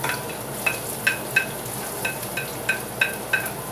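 Chopped onion sizzling in hot oil in a stainless steel pot, with about a dozen light, ringing clinks as a wooden spatula scrapes the last of the onion off a plate into the pot.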